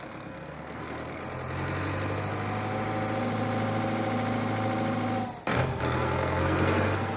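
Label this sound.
tractor engine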